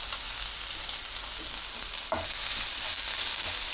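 Freshly added minced garlic sizzling in a little hot oil in a non-stick frying pan as it is stirred with a wooden spatula. There is one sharp knock of the utensil a little past halfway.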